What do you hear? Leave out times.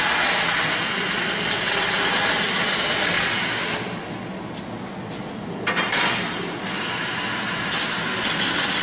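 Hand-held power drill running in long stretches, drilling into a long tube clamped in a vise.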